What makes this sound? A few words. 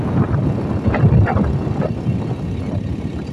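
car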